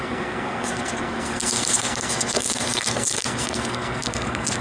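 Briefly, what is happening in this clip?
A basketball card pack's foil wrapper being torn open and crinkled by hand.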